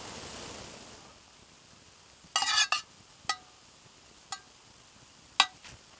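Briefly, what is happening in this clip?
Metal spoon clinking against a steel cup, a handful of sharp ringing clinks.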